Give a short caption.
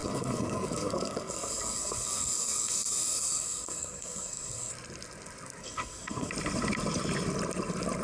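Scuba diver breathing through a regulator underwater: hissing inhalations alternate with bubbling exhalations, about three full breaths.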